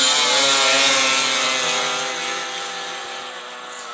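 Two 600 cc two-stroke snowmobiles, a ported Yamaha SX 600 triple with triple pipes and a Ski-Doo MXZ 600 HO SDI twin with a tuned pipe, running at full throttle in a drag race. Their high engine note holds steady and fades from about a second in as they pull away.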